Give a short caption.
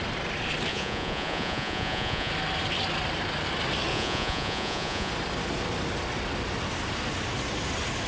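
Rental go-kart engine heard onboard at speed, its note climbing as the kart accelerates down the straight and dropping as it slows for the corners, over a steady rush of wind and road noise.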